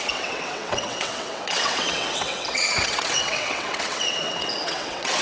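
Sports shoes squeaking on a wooden court floor and sharp pops of badminton rackets hitting a shuttlecock during a doubles rally, with more squeaks and hits from neighbouring courts in a large sports hall.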